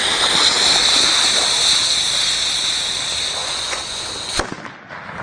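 Lit fuse of a Weco Super Böller 2 firecracker (a Class 2 banger) hissing steadily, then the banger going off with one sharp bang near the end, extremely loud.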